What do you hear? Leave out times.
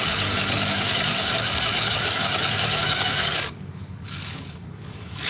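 RC scale crawler's electric motor and geared drivetrain whining as it crawls up a steep slope, the pitch rising and falling with the throttle.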